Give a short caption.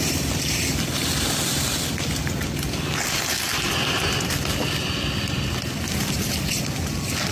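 A Komodo dragon swallowing a whole goat among dry grass and brush.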